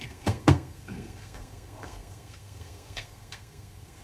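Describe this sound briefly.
A wooden chair being pulled out from a table and sat on.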